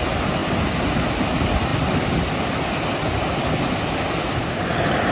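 Steady rush of a mountain stream pouring over bedrock below a waterfall.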